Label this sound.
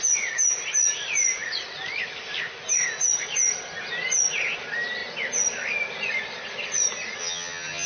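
birds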